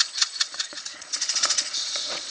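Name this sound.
airsoft gun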